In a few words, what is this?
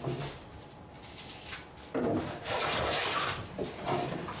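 hand plane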